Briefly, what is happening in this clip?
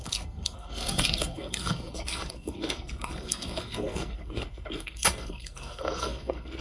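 Close-up mukbang eating sounds: two people chewing, smacking their lips and biting into food as they eat chicken curry and rice by hand, with many short sharp clicks and crunches scattered throughout.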